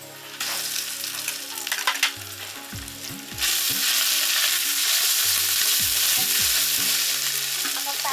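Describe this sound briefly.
Whole spices, dried red chillies and fried onions sizzling in hot oil in a large aluminium pot, stirred and scraped with a wooden spatula.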